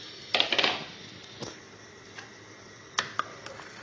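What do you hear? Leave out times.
Pork and eggs boiling in soy-sauce broth in a steel pot.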